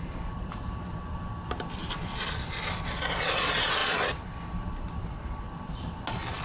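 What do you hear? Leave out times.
Metal slotted skimmer scraping through the foam on boiling pomegranate juice in a large aluminium pot, in about five long strokes, with three sharp metal clinks, over a steady low rumble.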